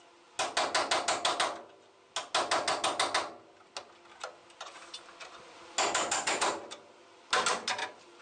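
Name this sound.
drill, hammer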